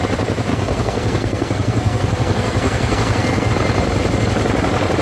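Military helicopter in flight, its rotor beating in a fast, even chop over a steady low engine hum.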